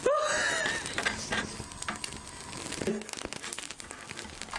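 Pork tail burning in the open flame of a portable butane gas stove, its fat crackling with many quick pops. A short voiced exclamation rises and falls just after the start.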